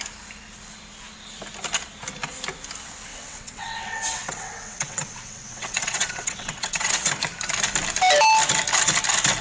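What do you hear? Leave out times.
Old black domestic sewing machine stitching a shirt collar.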